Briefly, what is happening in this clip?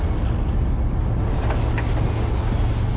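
Steady low hum of a fishing boat's engines running, under a rush of wind and water.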